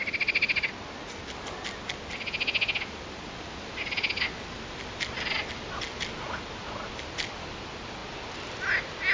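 Frogs calling: a series of short, rapidly pulsed trills, one every second or two, with three close together near the end. A few faint clicks sound in between.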